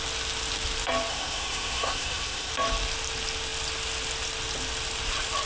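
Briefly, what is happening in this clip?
Shallots and curry leaves sizzling steadily in hot oil in a large pan as they sauté toward caramelizing.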